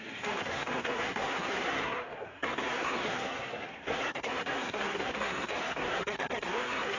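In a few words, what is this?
machine gun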